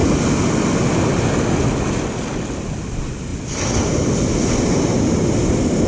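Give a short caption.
Ocean surf breaking and foaming close around, mixed with wind buffeting the microphone.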